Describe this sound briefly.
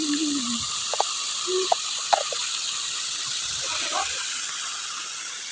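Low, steady hiss of fish curry sizzling in a steel wok over a gas burner.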